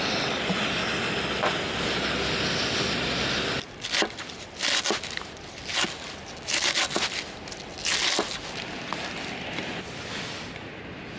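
A steady rushing noise that cuts off about three and a half seconds in, followed by a series of sharp clicks, knocks and scrapes, like objects being handled and set down.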